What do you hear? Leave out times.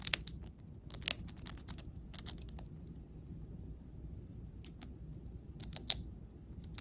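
Siberian chipmunk biting and chewing a crisp dried vegetable chip: quick, crisp crunches in irregular clusters, with short pauses between bites.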